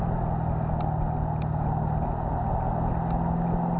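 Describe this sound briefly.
Lexus IS F's 5.0-litre V8 running through an X-Force cat-back exhaust, heard at the tailpipes while the car drives along.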